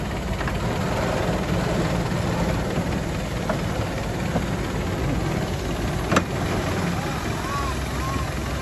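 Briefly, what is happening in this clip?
Off-road 4x4's engine working on the trail.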